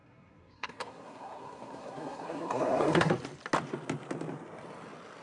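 Skateboard wheels rolling on a concrete sidewalk, growing louder as the board nears and then fading away. Two sharp clacks come about half a second in, and a louder single clack of the board lands near the middle.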